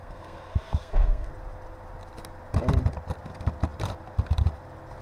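Computer keyboard being typed on in short bursts of keystrokes, with one louder thump about half a second in.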